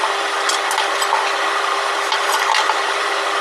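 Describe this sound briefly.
Kitchen knife slicing hard dried mochi blocks on a mango-wood cutting board: a series of sharp, irregular knocks as the blade cuts through and strikes the board.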